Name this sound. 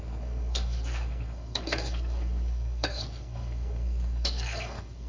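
deep frying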